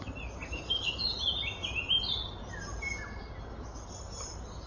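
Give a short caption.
Birds chirping and calling over a steady low background hum.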